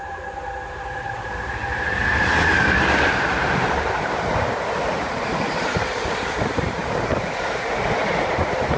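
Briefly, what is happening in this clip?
Container freight train running through a station.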